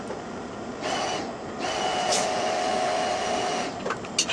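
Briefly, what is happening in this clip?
Nitrogen rushing from a cylinder regulator and hose as an air-conditioner evaporator is pressurised to about 50 psi for a leak test: a loud, steady hiss with faint whistling tones.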